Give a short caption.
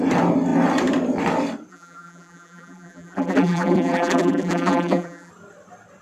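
Steel ladle stirring thick, foaming milk and scraping around the bottom of the pan.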